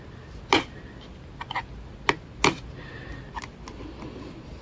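Scattered small clicks and ticks of an X-Acto knife picking at and popping the binding threads in the fold of a book's signature, three of them sharper than the rest.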